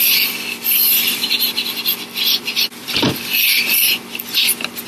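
Felt-tip highlighter rubbing across construction paper in a series of short, quiet drawing strokes.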